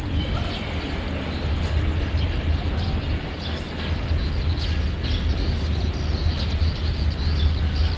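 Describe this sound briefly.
Low rumble of an approaching Vietnam Railways diesel train, still some way off and slowly growing louder, with a few faint high chirps over it.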